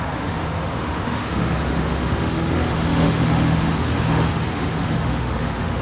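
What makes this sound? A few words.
vehicle engine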